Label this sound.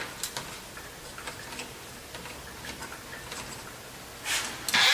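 drain auger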